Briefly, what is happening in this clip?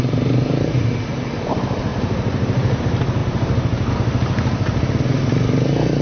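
JR Kyushu 817 series electric train rolling slowly closer, a steady low rumble.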